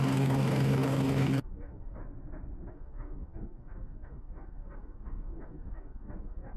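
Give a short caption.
Fire-brigade foam generator running: a steady engine-and-pump hum under a loud rush of spraying foam.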